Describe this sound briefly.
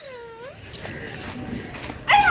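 A voice giving short calls, each sliding down in pitch.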